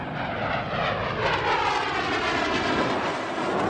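F-15 Eagle's twin jet engines during takeoff: a loud, steady roar with a whooshing, phasing sweep that dips and then rises again as the aircraft moves.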